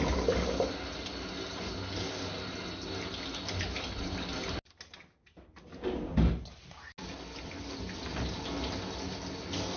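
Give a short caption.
Water running from a kitchen tap into a stainless steel sink and splashing over hands being washed, in two stretches that start and stop abruptly.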